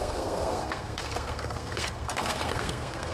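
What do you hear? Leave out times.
Skateboard wheels rolling over rough asphalt and concrete, with sharp clacks of the board popping and landing scattered throughout.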